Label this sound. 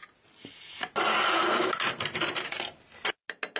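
pencil sharpener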